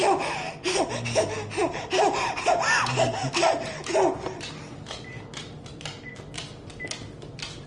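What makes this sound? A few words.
toddler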